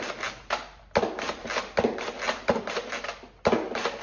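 Nerf Fortnite Heavy SR, a spring-powered bolt-action dart blaster, being worked and fired over and over: a quick run of sharp plastic clacks and pops, clustered roughly once a second.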